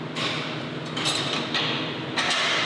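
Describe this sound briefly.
Steady hum of abattoir machinery.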